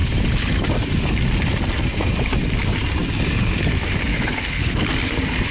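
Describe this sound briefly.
Mountain bike descending a dirt and gravel trail: tyres rolling over the loose surface and the bike rattling over bumps, with steady wind buffeting the camera microphone.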